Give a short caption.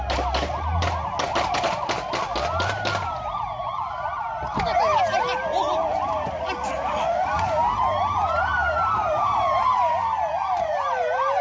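Police sirens sounding at once.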